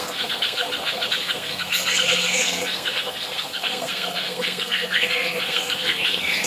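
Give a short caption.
Stripe-throated bulbul calling in short chirpy phrases over a steady background of insects.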